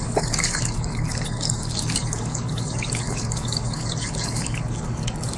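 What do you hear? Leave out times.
Water spraying steadily from a garden hose nozzle onto concrete, with scattered small drips and splashes.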